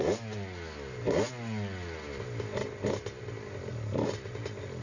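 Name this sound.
dirt bike engine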